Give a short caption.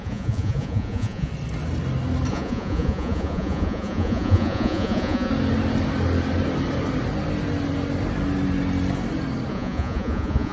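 Street background noise: a steady low traffic rumble.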